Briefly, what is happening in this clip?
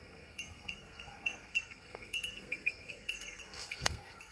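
Farmyard ambience with livestock about.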